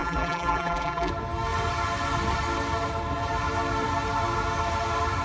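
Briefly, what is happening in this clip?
Passenger train in motion: a rumble of the wheels under a steady, ringing chord of several high tones.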